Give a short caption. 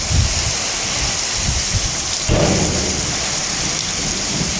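Heavy rain pouring steadily with a constant hiss.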